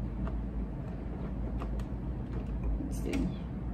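A few faint clicks and handling sounds as fabric is set under a serger's presser foot, over a steady low hum; the serger is not stitching.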